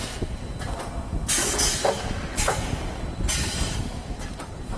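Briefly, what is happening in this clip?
Vertical form-fill-seal packaging machine running.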